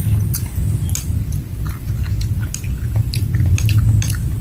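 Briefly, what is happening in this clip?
A person chewing mouthfuls of blood cockle porridge close to the microphone, with many small, irregular sharp clicks, over a low steady rumble.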